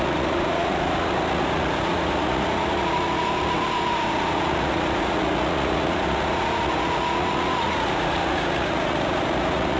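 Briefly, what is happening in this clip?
Go-kart engine running under way, heard close up from on board the kart, its pitch rising and falling several times as the kart speeds up and slows for the corners.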